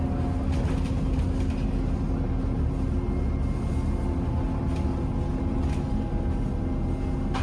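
Scania N230UD double-decker bus heard from the upper deck while under way: a steady engine and driveline drone with low rumble and a faint whine that climbs slowly in pitch. A brief rattle comes twice near the end.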